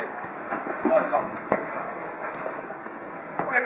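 Futsal players' short shouts across the court, with a few sharp knocks of the ball being kicked and shoes on the turf.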